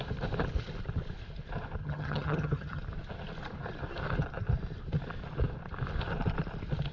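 Wind rumbling on the camera's microphone, with water lapping and splashing against the hull of a stand-up paddleboard as it moves.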